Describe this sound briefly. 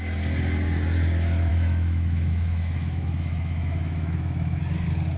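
An engine running steadily with a low, even hum.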